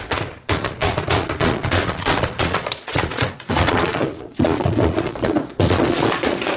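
Ring binders and other desk items being flung and swept off an office desk: a fast, unbroken run of thuds and clatters, with brief pauses around two and a half, four, and five and a half seconds in.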